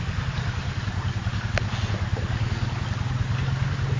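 ATV engine running steadily, with one short click near the middle.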